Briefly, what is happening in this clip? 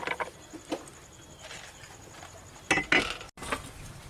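Scattered light knocks and clicks of garlic being prepared with a cleaver on a wooden chopping block: a few quick taps.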